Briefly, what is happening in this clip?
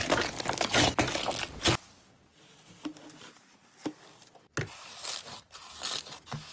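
Hands squeezing and kneading slime.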